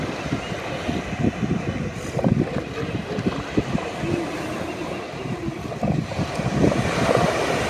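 Wind buffeting the microphone in irregular gusts, over a steady rumble of ocean surf.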